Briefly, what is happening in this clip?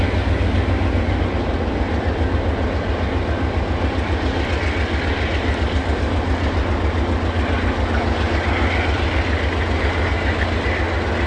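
A train rolling past on the rails, with the steady low rumble and wheel noise of its railcars running throughout.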